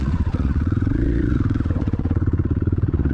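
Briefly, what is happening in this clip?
Enduro dirt bike engine running as it is ridden off-road, revs dropping and picking back up several times as the rider eases off and opens the throttle. It is heard close up from the bike, with a few brief knocks as it rides over rough ground.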